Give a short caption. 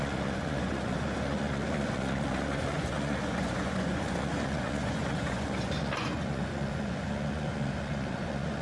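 Takeuchi TB290 mini excavator's diesel engine running steadily as the machine travels on its rubber tracks.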